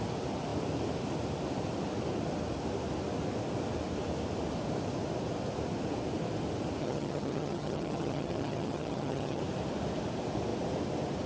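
Steady rush of river water running over rocks, with a few faint clicks near the end.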